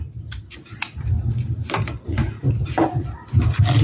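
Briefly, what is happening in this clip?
Masking tape being pulled off and torn, with fabric rustling as hands press and tape it down onto an embroidery hoop: irregular ripping and rustling noises with soft handling bumps.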